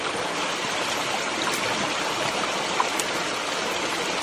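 Mountain stream running steadily over rocks, with a faint tick about three seconds in.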